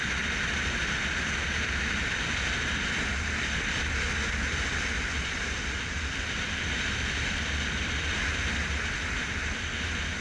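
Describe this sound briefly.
Riding a motorcycle at road speed: steady wind rush and road noise with the engine running underneath.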